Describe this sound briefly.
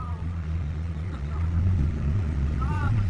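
A motor vehicle engine running steadily.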